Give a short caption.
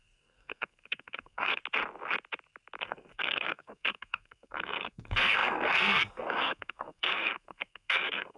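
Spirit box app on a phone, played beside the microphone, sweeping through radio static.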